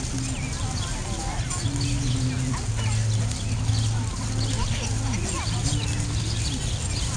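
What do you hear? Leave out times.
Indistinct voices of people talking over steady background noise.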